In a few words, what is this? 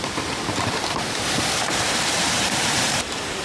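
bamboo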